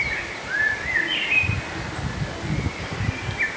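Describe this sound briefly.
Garden birds singing: a continuous run of quick chirps and warbled phrases.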